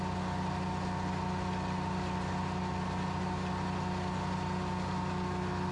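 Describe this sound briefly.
1953 Detroit Diesel 3-71 power unit, a three-cylinder two-stroke diesel, running at a steady speed.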